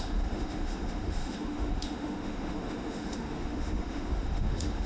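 Mukbang eating sounds: scattered light, sharp clicks and crackles at irregular spacing, from hand-eating rice and fish off a plate and chewing, over a steady low hum.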